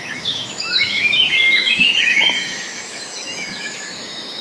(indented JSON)
{
  "title": "Méry-sur-Oise, France - Morning Birds at the entrance of the Quarry Hennocque",
  "date": "2015-01-07 05:34:00",
  "description": "Les oiseaux chantent à l'aube, Devant l'entrée des carrières abandonnées d'Hennocque.\nMorning Birds at the entrance of the Quarry Hennocque",
  "latitude": "49.07",
  "longitude": "2.20",
  "altitude": "48",
  "timezone": "GMT+1"
}